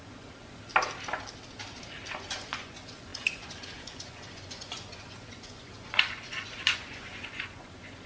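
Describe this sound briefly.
Scattered clicks, clinks and light knocks of a wooden pallet sign and small metal brackets and screws being handled on a stone countertop.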